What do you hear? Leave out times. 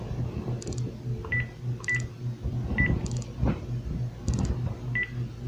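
Phone keypad beeping as a number is dialled: about five short beeps at uneven intervals, over a faint low hum.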